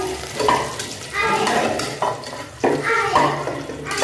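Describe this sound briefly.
Onion and whole spices sizzling in hot oil in a pressure cooker pot while a spoon stirs and scrapes the metal.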